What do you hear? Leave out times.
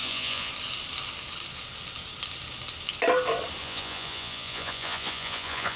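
Butter and oil sizzling and foaming in a cast-iron pot on a wood stove, a steady hiss that eases a little as it goes on. A few short knocks come in.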